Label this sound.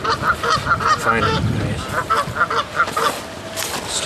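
goose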